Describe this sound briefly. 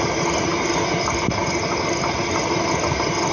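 Insects chirring in a steady, high, pulsing trill over a low steady hum.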